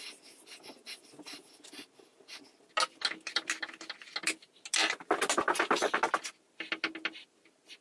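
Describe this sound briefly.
Foam brush wiping wood stain onto a wooden bed frame.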